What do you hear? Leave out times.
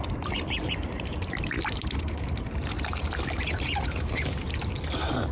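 Mute swan cygnets dabbling for seeds in shallow water.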